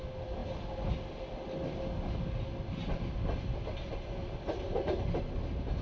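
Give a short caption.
Passenger-train compartment car running along the line: a steady rumble of wheels on rails.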